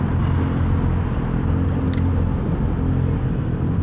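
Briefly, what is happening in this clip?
Boat engine idling steadily with an even low hum, a few faint ticks over it.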